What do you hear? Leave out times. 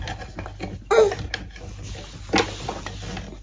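Scattered light knocks and handling sounds from screwdriver work on a wooden baby walker, over a low steady hum.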